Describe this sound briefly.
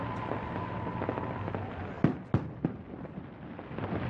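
Fireworks exploding.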